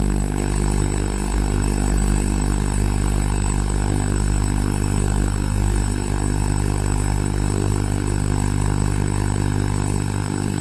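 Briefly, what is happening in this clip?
A steady, unchanging drone of several held tones.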